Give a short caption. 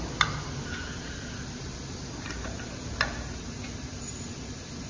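Light metallic clicks and taps, about seven spread irregularly, as bucket tappets are handled and set into their bores in an aluminium cylinder head, over a faint steady hiss.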